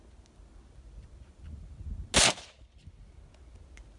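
A single shot from an AK-based carbine about two and a half seconds in: one sharp crack with a brief ringing tail.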